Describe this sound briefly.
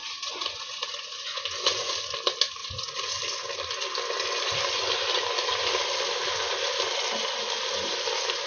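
Washed rice and moong dal poured into hot mustard oil and spices in an aluminium pot, sizzling.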